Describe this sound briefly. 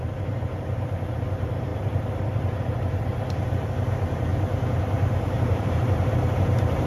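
Semi truck's diesel engine idling steadily, a low rumble that slowly gets louder.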